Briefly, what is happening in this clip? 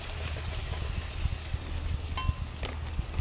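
Masala gravy cooking in a pan.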